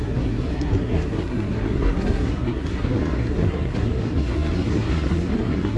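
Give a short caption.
New York City Subway 5 train running at speed, heard from inside the car: a steady, loud low rumble of wheels on the rails, with a few faint clicks from the track.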